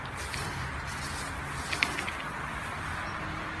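Steady low background rumble, with a few faint clicks about halfway through.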